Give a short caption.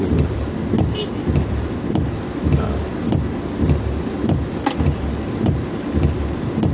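Rain falling on a car's roof and windshield, heard from inside the cabin: scattered sharp drop clicks over a steady low rumble of the stationary car.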